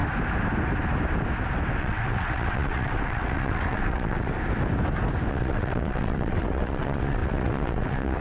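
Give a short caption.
Wind rushing over the microphone of a camera riding along in a bicycle criterium, over a steady low road rumble.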